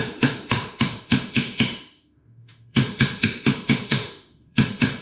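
A hammer rapidly and lightly tapping a 3/8-inch socket extension used as a drift, driving the reverse shaft out of a 1939 Ford transmission case so the reverse gear can drop down. Sharp metal taps about four to five a second, in three runs broken by short pauses about two and four and a half seconds in.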